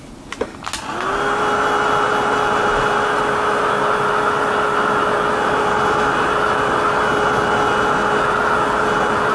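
Handheld craft heat tool switched on with a click about half a second in. Its motor spins up, with its hum rising briefly into a steady pitch, then blows steadily with a whirring hum as it dries freshly applied acrylic glaze paint.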